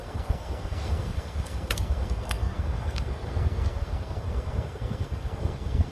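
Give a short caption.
Wind rumbling on the microphone throughout.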